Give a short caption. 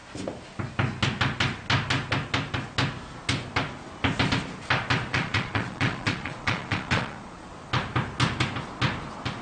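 Chalk tapping and scraping on a blackboard as words are written.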